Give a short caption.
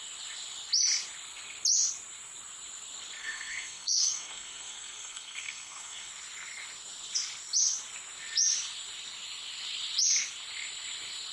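Steady high drone of insects in the foliage.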